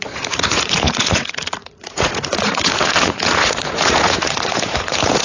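Foil blind-bag wrapper crinkling and crackling close to the microphone as it is handled and opened, with a brief pause about two seconds in.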